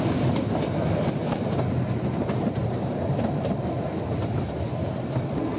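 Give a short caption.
Kalka–Shimla narrow-gauge toy train running, heard from one of its coaches: a steady rumble and clatter of wheels on the rails.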